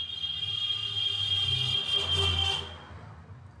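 A steady high-pitched whine over a low hum, ending about three seconds in.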